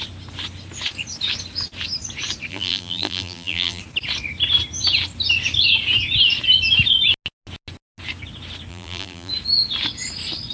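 Birds chirping and singing, with a busy run of quick high chirps in the middle. The sound cuts out briefly about two thirds of the way through.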